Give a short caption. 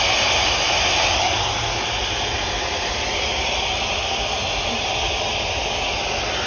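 MECO ME-CR1 cordless handheld vacuum switched on and sucking up small hive beetles from a honeycomb frame.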